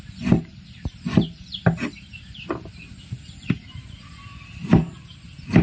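Large kitchen knife slicing through tomatoes, each cut ending in a knock on the wooden cutting board, about eight knocks at an uneven pace.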